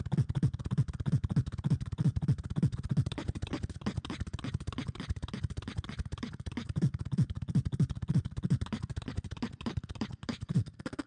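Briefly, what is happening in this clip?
Live beatboxing through a microphone on a PA.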